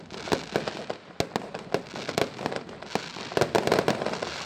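Aerial fireworks bursting: a rapid, irregular series of sharp bangs over a continuous rumble, thickening into a dense cluster of bangs about three and a half seconds in.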